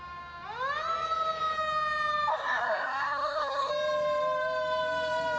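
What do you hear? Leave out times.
Fire truck siren wailing.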